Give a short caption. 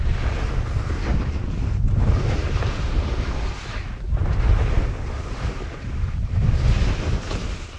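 Skis scraping and carving turns on firm, wind-scoured snow under heavy wind noise on the microphone, the rush swelling and easing with each turn.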